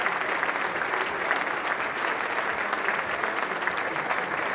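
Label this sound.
applause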